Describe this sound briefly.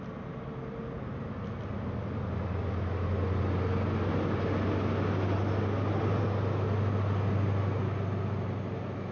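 Class 43 HST power car accelerating past at close range.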